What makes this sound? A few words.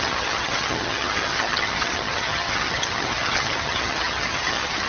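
rain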